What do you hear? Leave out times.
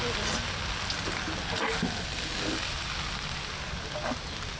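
Stir-fried noodles sizzling in a wok while a metal spatula tosses and scrapes them.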